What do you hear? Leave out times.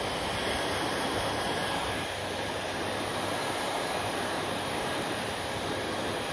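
Handheld hair dryer blowing steadily.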